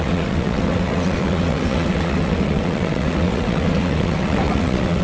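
A coach bus's diesel engine idling steadily with an even low rumble. Voices talk faintly near the end.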